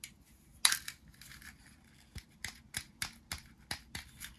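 Plastic toy fruit and vegetable pieces handled and knocked together: a louder clack with brief rustling about a second in, then a run of light sharp clicks, about four a second.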